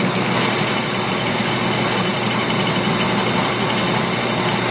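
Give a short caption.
Metal lathe running steadily while turning a steel part mounted on its faceplate: an even machine hum with a few constant tones and no knocks.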